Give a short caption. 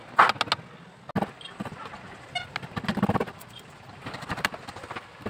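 Steel chisel shaving a wooden knife handle clamped in a bench vise.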